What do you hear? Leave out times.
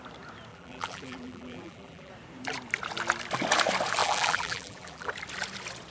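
A hooked trout splashes and thrashes at the water's surface close to the bank.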